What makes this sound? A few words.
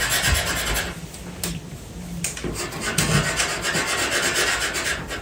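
pencil drawing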